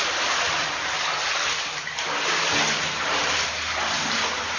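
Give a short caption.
Rushing, rustling noise from the phone's microphone being handled and rubbed as it is carried, swelling and easing irregularly.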